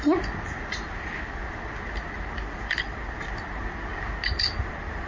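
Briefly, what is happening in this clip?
Plastic toy coins being snapped out of their moulded plastic frame.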